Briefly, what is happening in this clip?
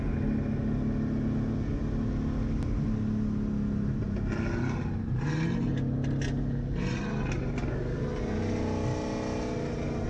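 Twin-turbocharged 5.0 Coyote V8 of a 2015 Mustang, heard from inside the cabin, running steadily at cruising speed.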